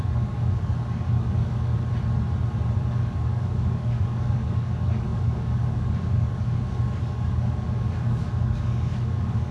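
Steady low machine hum with a faint high steady tone over it, unchanging throughout.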